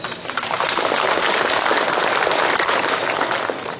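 Audience applause: many hands clapping, building about half a second in, holding loud, then thinning out near the end.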